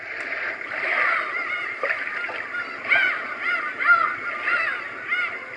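Roffie N600 white noise machine playing its last water sample through its small speaker: a steady water sound with many short bird calls over it, overlapping, several a second, each rising and falling in pitch.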